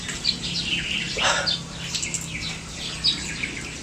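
Birds chirping: many short, high, quick chirps scattered throughout, over a faint steady low hum.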